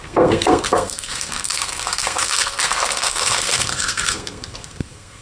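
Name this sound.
foil wrapper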